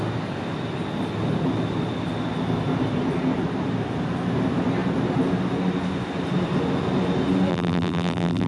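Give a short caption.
Busy city road traffic: a steady mix of passing vehicle engines and tyre noise.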